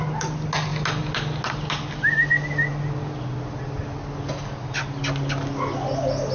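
A person clapping their hands in a short run of sharp claps, about three a second, to coax a German Shepherd puppy to come, with a few more claps about four and a half seconds in. A bird chirps briefly between the two runs.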